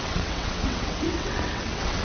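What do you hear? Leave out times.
Gentle, steady breath blown onto wet acrylic pour paint to feather its edges: a soft, even hiss with a few faint ticks.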